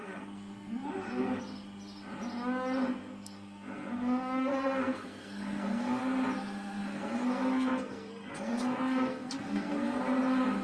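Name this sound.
cow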